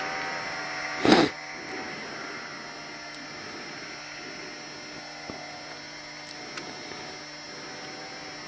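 Yamaha snowmobile engine running at a steady drone, heard from a distance. A brief loud rush of noise cuts in about a second in.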